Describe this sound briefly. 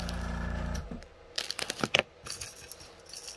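Iwata Eclipse airbrush spraying paint in a steady hiss, with the low hum of its Master TC-40 compressor beneath.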